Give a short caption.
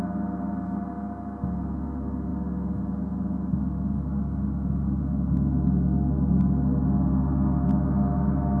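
A gong sounding in a continuous wash.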